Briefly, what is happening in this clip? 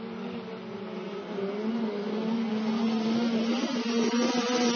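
A pack of standard-class autocross cars racing on a dirt track, several engines revving up and down at once in overlapping pitches.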